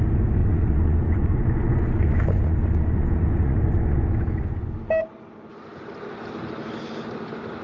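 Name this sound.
boat engine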